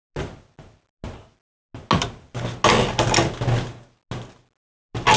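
Scattered light clicks and knocks of an adjustable wrench and a brass compression fitting being handled and tightened on sprinkler valve trim, with one sharper click a little past two seconds in.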